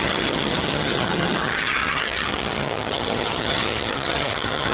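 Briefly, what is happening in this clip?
Hockey skates scraping and gliding on rink ice, with a few sharp clacks of sticks on the ice over a steady noise.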